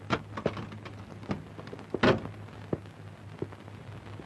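Scattered short clicks and knocks, the loudest about two seconds in, over a steady low hum.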